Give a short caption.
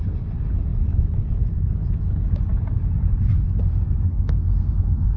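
A steady low engine hum runs throughout.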